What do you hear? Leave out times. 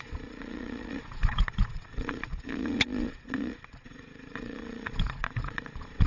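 Dirt bike engine revving up and down in repeated spells as it is ridden hard along a rough trail, with frequent knocks and clatter from the bumps.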